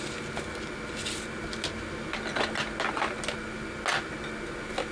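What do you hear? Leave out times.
Pencils and paper being handled on a desk.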